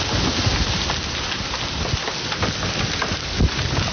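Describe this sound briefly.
Heavy storm downpour pounding steadily.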